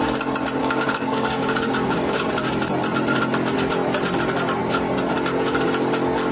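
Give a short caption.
Homemade motor-driven vegetable cutting machine running, its cutter wheel and conveyor belt turning. A steady mechanical hum with fast ticking.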